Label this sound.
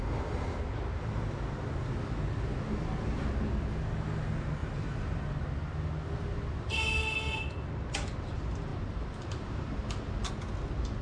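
traffic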